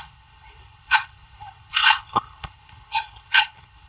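About six short, sharp clicks from a computer keyboard and mouse, spaced irregularly half a second to a second apart.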